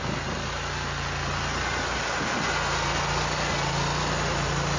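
The engine of a Toro GrandStand Multi Force stand-on machine running steadily, getting a little louder about halfway through.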